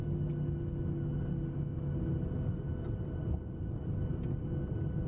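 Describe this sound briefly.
Boeing 737-800 cabin noise heard from a seat over the wing while the airliner rolls along the ground after landing: a loud, steady roar of engines and wheels with several droning hum tones and occasional faint rattles and clicks.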